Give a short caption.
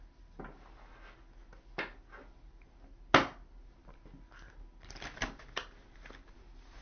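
A deck of tarot cards being cut and riffle-shuffled by hand on a wooden tabletop.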